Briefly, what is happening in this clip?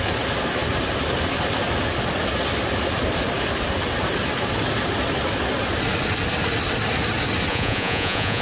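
An engine running steadily at idle.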